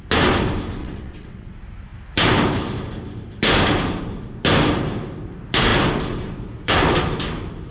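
Seven heavy blows on the corrugated steel wall of a shipping container, roughly a second apart with a longer gap after the second, each booming and ringing out slowly.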